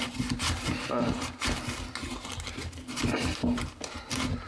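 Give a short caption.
Wooden block being worked by hand into a cut-out in a plasterboard wall: scattered light knocks and rubbing of wood against plasterboard.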